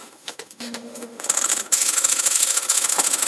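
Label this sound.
hacksaw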